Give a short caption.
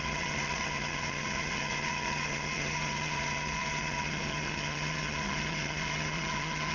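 Onboard sound of a Skip Barber open-wheel race car's engine at high revs, its pitch climbing slowly along a flat-out stretch, with wind noise throughout.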